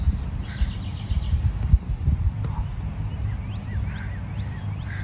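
Wind buffeting the microphone in an uneven low rumble, with small birds chirping now and then and a single short thump about one and a half seconds in.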